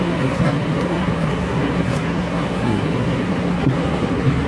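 Steady low background hum of room noise, with one short sharp knock a little after three and a half seconds in and a few fainter small taps.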